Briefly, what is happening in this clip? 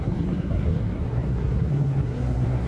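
Busy city road traffic: cars and buses driving past, with the steady low drone of a bus engine close by.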